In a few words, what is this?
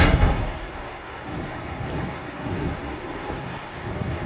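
bang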